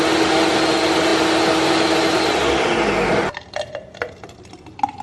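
Blender running at full speed, blending a thick smoothie of yogurt, almond butter and almond milk, for about three and a half seconds. Its pitch drops in the last second before it cuts off suddenly, followed by a few light knocks.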